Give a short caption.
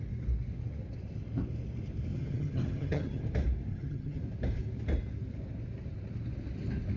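Coaches of a departing passenger train rolling past, their wheels clicking over rail joints in an irregular clickety-clack over a steady low rumble.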